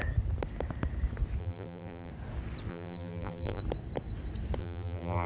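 Wind rumbling on the microphone, with scattered light clicks and rustles of footsteps on dry, tilled soil.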